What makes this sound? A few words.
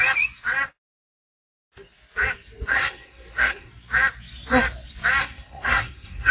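animal call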